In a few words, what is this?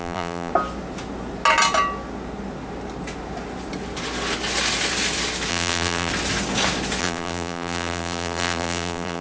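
cat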